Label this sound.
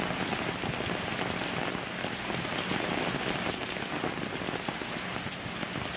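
rain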